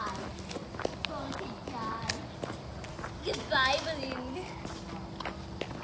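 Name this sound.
golf club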